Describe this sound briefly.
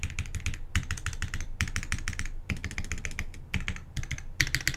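Fast typing on a custom O-ring-mounted zekk.works Jennie TKL mechanical keyboard with an aluminum plate, lubed Gateron Ink Black linear switches and GMK keycaps.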